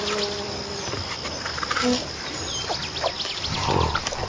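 Forest ambience: birds chirping in short, scattered calls over a steady high-pitched buzz, with a brief low sound about four seconds in.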